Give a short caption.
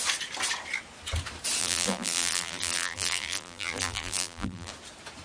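Aerosol spray paint can hissing in short bursts as paint is sprayed onto a rifle, with clicks and a few dull knocks between the bursts.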